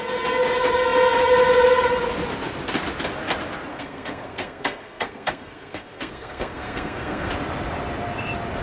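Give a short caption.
Train running on rails with steady clattering of wheels over the track.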